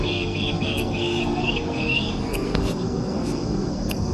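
Outdoor wildlife sound: a series of short chirps, about four a second, that stops a little over two seconds in, over a steady high insect drone. A few faint clicks are heard.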